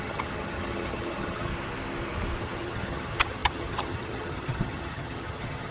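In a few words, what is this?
hum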